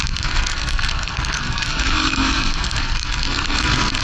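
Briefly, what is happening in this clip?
Rally motorcycle engine running, its note coming and going in short pulses over a heavy, steady rumble and crackle of wind and gravel noise on the microphone.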